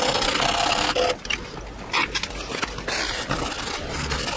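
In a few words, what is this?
tissue rubbing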